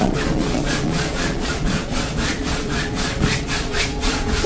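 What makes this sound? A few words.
paintbrush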